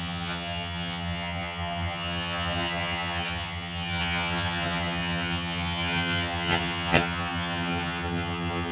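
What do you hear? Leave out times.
Radio-controlled hydraulic model excavators working: a steady high whine from the hydraulic pump, with motor whines that rise and fall in pitch as the arm and bucket move, and a few sharp clicks.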